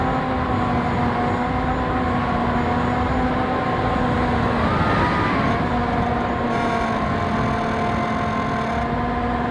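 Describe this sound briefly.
RC plane's motor and propeller whining as heard from the onboard camera, the pitch shifting up and down with throttle and airspeed, over steady wind rush across the airframe.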